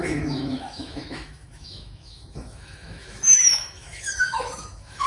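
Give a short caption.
Puppies play-fighting.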